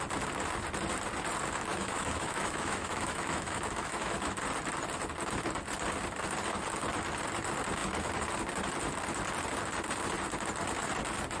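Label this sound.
rain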